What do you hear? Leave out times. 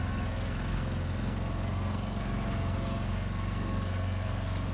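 Motorised outrigger fishing boat's engine running steadily under way, a constant low hum.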